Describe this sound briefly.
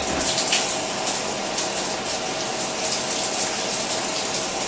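Kitchen tap running into a sink, with a steady hum underneath.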